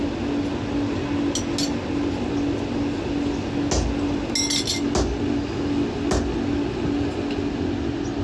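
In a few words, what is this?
hammer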